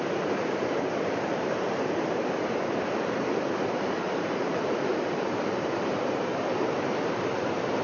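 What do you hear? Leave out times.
Rushing water of the Linville River and its falls: a steady, even rush of water over rock.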